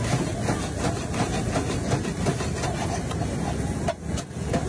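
Eggs frying in a large wok of hot oil and onion masala: a loud, dense sizzle with crackling spatter. The sizzle drops briefly about four seconds in.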